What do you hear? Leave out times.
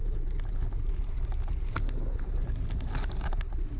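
Ride noise from a cargo bike rolling along a rough track through tall grass. A steady low wind rumble buffets the handlebar camera's microphone, and frequent irregular clicks and knocks come through as the bike jolts and grass brushes past.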